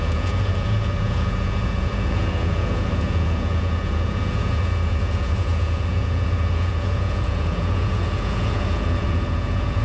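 Vehicle engine idling steadily: a deep, even hum with no revving.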